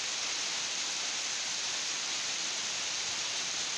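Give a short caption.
Heavy rain pouring down, a steady, even hiss with no breaks.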